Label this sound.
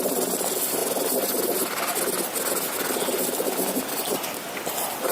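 pencil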